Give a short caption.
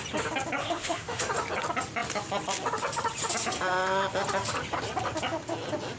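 White Leghorn chickens clucking as they feed, with scattered sharp taps.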